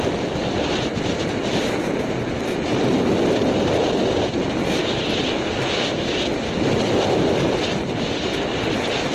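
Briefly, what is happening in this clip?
Wind rushing over the microphone of a downhill-moving snowboarder's camera, mixed with the board sliding and scraping over snow.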